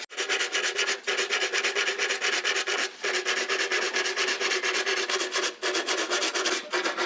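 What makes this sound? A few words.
hand saw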